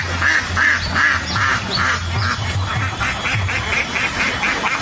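A flock of domestic ducks quacking over and over, the quacks coming quicker in the second half.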